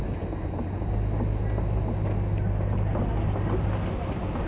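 Open-air safari ride truck driving over a bumpy track: a steady low engine drone with many small rattles and knocks from the jolting vehicle.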